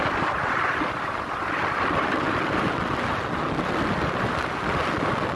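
Steady wind noise rushing over the microphone of a camera on a moving vehicle, with the vehicle's road noise underneath.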